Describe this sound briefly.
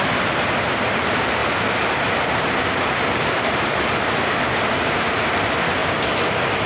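Steady rain falling on wet brick paving and into a puddle, an even hiss with no break.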